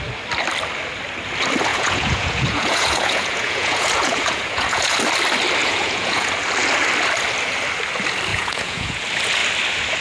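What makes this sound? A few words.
water splashing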